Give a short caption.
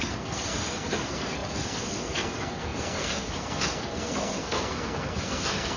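Cornetto cone filling machine running.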